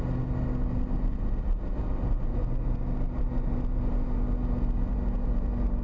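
Car engine running at a steady pitch while driving, with heavy low road and wind rumble, as heard from a dashcam inside the car.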